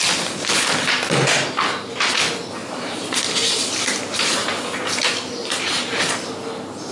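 Pages of a book being leafed through: a run of short paper rustles and flicks, with one louder knock about a second in.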